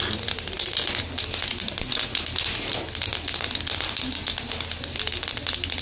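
Mustard seeds and urad dal spluttering in hot oil in an iron kadai: a dense, irregular crackle of small pops. This is the tempering (thalippu) at frying heat, the seeds bursting as they cook.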